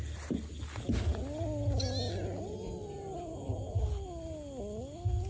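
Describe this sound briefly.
Kittens meowing.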